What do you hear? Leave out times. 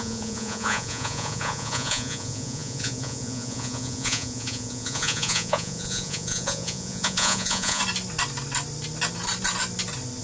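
Screwdriver work and small metal screws and parts clicking and clinking as the heated build platform of a 3D printer is unscrewed and lifted off, over a steady hiss.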